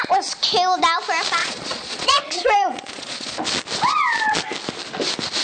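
Young girls squealing and laughing in high, swooping voices while jumping on a bed, with bumps and rustles as the phone is jostled against them.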